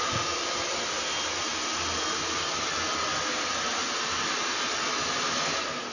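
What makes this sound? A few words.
hair dryer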